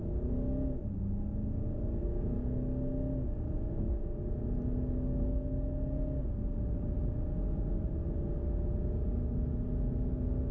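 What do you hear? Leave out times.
Alfa Romeo Giulia's 2.2-litre four-cylinder turbodiesel accelerating hard from a standstill on its original factory engine map. The engine note rises in pitch and drops back at each automatic upshift, with the shifts coming further apart as speed builds.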